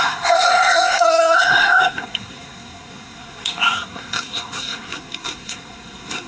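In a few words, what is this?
rooster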